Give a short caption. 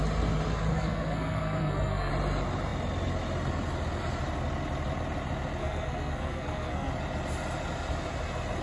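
Caterpillar 140H motor grader's diesel engine running while the grader drives across the yard.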